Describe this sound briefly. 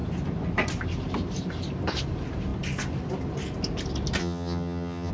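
Scattered short scrapes and light knocks over a steady low hum, from a long pipe being poked along a garden wall to flush out a monitor lizard.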